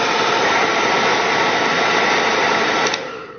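Hair dryer blowing steadily, switched off about three seconds in and winding down.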